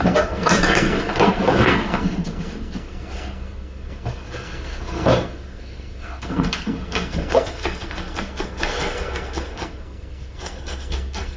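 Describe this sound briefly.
Granular bonsai substrate being handled and worked into a plant pot with a chopstick.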